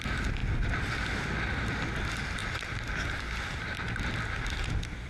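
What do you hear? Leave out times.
Outboard motor of a coach boat running steadily, with water splashing and slapping against the hull and wind gusts buffeting the microphone.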